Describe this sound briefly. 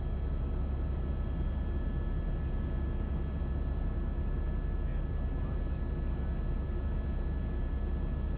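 Helicopter running steadily: a loud, constant drone with a faint steady high whine above it.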